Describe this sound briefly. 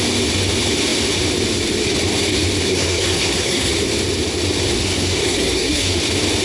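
Driving noise picked up by a hood-mounted action camera on a Ford Explorer V8 under way: a steady mix of wind rush over the camera housing, tyre and road noise, and the engine running.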